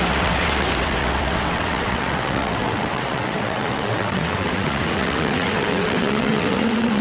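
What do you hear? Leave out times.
Steady roadside traffic noise, with motorbike engines passing.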